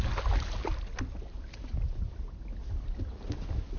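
Wind rumbling on the microphone, heaviest in the first second, with scattered knocks and splashes as a bass is hauled out of the water and swung aboard the boat.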